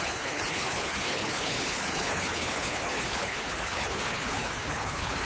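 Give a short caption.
Rider sliding down an enclosed water slide tube: a steady rush of running water and the rider's body on the slide, with a low rumble and air buffeting the handheld camera's microphone.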